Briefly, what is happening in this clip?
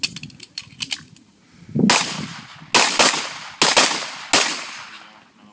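Pistol gunfire from a line of shooters.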